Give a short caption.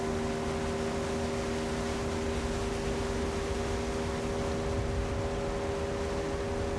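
Outboard motor on an inflatable boat running under way, a steady drone over the rush of water.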